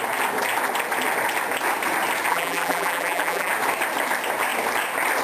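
Audience applauding: many hands clapping, steady and even.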